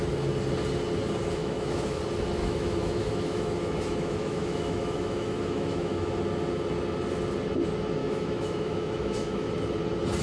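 Steady hum of a running city bus heard from inside the passenger cabin, with a few faint steady tones in it. A brief squeak comes about seven and a half seconds in, and a short hiss near the end.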